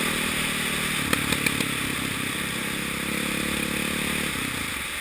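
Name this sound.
motorcycle engine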